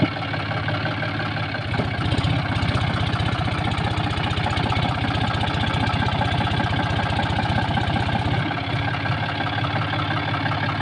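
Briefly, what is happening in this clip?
John Deere 5050D tractor's three-cylinder diesel engine running steadily under load as the tractor strains to climb a muddy bank with its front wheels lifted off the ground.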